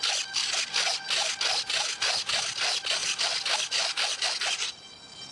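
Tiny micro servos on an ultra micro RC model jet driving the thrust-vectoring and control surfaces rapidly back and forth: a run of short whirring strokes, about four a second, that stops abruptly about four and a half seconds in.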